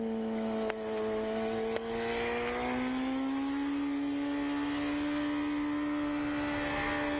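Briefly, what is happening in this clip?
Yamaha YZF-R6 inline-four engine revving hard under load as it spins the rear tyre in a burnout.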